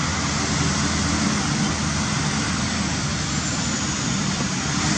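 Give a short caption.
Steady outdoor background rumble and hiss, with no distinct events standing out.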